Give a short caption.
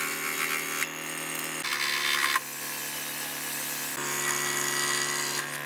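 Ryobi 405 mm scroll saw running, its fine reciprocating blade cutting gear teeth into a wooden blank: a steady motor hum under the hiss of the cut.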